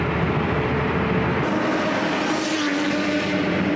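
Car engines running steadily, with a louder surge of a car going past about one and a half seconds in.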